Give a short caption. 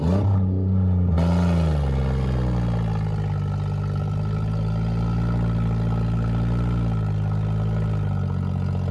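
Pontiac Grand Prix engine revving hard under load while its front wheel spins in the mud in a burnout. The revs hold high, drop and climb again several times, with brief squeals over the top.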